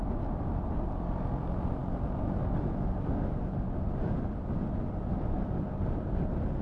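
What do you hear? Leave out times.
Motorcycle cruising steadily at expressway speed: an even engine hum mixed with wind and road noise.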